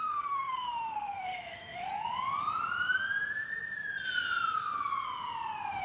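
Emergency vehicle siren on a slow wail. Its pitch slides down, climbs back up over about two seconds, then slides down again.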